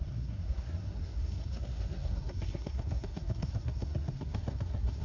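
A cat scratching its neck with a hind paw: a fast, even run of soft scratches, about ten a second, starting about two and a half seconds in and lasting some two seconds.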